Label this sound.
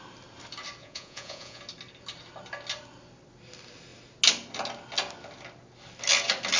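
ratchet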